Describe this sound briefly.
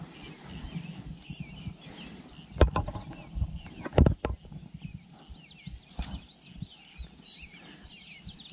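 Birds chirping repeatedly, with a few sharp knocks and bumps.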